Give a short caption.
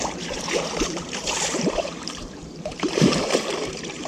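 Irregular water splashing and sloshing at the surface as a small hooked carp thrashes while being played in close to the bank.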